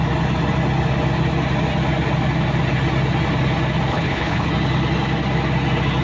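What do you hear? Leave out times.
Kubota DC-70 rice combine harvester's diesel engine running steadily while its unloading auger discharges threshed paddy rice. The grain pouring from the spout adds a steady hiss.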